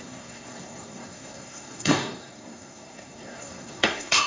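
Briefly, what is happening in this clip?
Steel spoon stirring herbs in oil in an iron kadhai, knocking and clinking against the pan several times.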